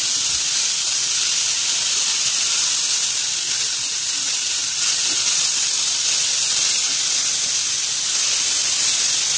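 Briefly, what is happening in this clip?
Homemade longganisa sausages and garlic cloves sizzling in oil in a frying pan, a steady hiss.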